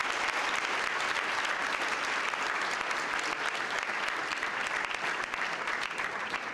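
Audience applauding, a dense steady clapping that begins to ease off near the end.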